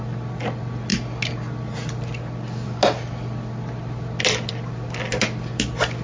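Irregular light clicks and taps of a kitten's paws and claws on a fish tank and its stand, about nine in all, the loudest about two and a half seconds in, over a steady low hum.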